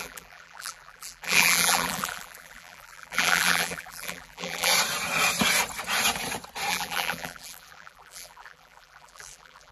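Traxxas 2WD RC car driving in four short bursts over wet creek-side rocks, its tyres and chassis scraping and grinding on the stones, then only a faint trickle of water for the last few seconds.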